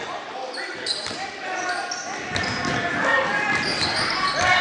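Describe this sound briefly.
A basketball bouncing on a hardwood gym floor during play, with indistinct voices and calls from players and spectators throughout, in a large, reverberant gymnasium.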